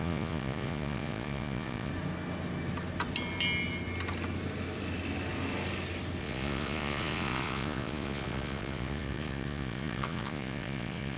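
Toyota forklift engine idling steadily, with an aerosol can hissing in several short spurts as lubricant is sprayed onto the mast chains.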